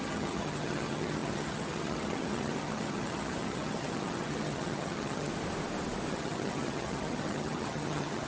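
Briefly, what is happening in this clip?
Steady rushing wind and road noise from riding in the back seat of a moving Jeep, loud and even throughout.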